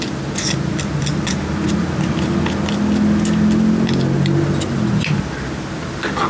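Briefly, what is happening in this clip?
Tip of small metal scissors scraping and prying eyeshadow out of its plastic compact, with scattered sharp clicks and taps of metal on plastic.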